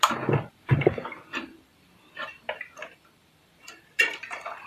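Irregular clicks and rubbing of plastic parts as an opened Panasonic mini stereo is handled and a flexible cable is pulled from its connector. There are about a dozen short handling noises, with a busier cluster near the end.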